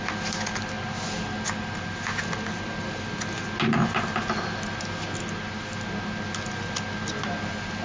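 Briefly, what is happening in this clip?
Small clicks and scrapes of a metal spudger and hands working at a glued-in smartphone battery.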